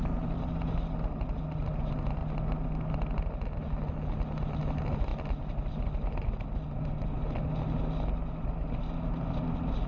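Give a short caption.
Motorbike engine running with a steady hum at cruising speed, mixed with wind and road noise rushing past the bike-mounted camera's microphone.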